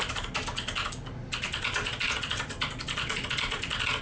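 Typing on a computer keyboard: a short run of keystrokes, a brief pause, then a longer quick run of key clicks.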